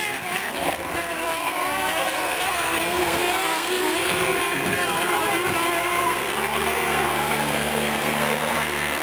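Engines of off-road race vehicles (side-by-side UTVs and buggies) running on a dirt track, their pitch rising and falling as they rev through a turn. A steadier low engine drone joins about two-thirds of the way through.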